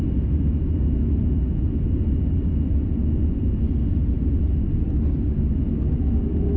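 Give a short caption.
Turbofan jet engines of a high-wing regional jet running at low thrust, heard inside the passenger cabin while taxiing.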